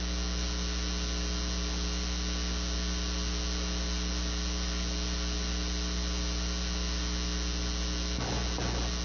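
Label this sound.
mains hum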